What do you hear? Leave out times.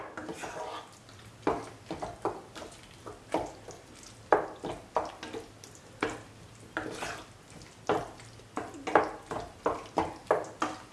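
A cooking utensil scraping and knocking against a pan in irregular strokes as bottle gourd and tomato stew is sautéed and crushed, with a light sizzle underneath.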